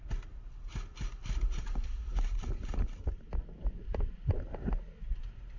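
Irregular sharp clicks and knocks, a few a second, over a steady low rumble of handling and wind noise on a body-worn camera.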